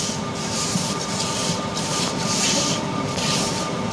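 A hand rubbing and scraping a crumbly mixture of wheat flour, gram flour, ghee and powdered sugar around a stainless steel bowl: a gritty rustle that swells and fades with each stroke, about six strokes in all.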